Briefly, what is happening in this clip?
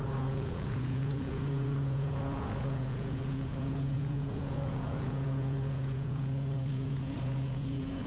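Walk-behind commercial lawn mower's engine running steadily at a constant pitch while cutting tall, overgrown grass.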